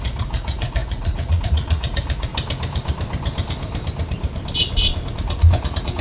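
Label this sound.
engine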